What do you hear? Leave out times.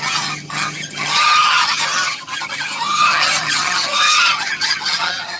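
A flock of white domestic geese honking, many calls overlapping one another.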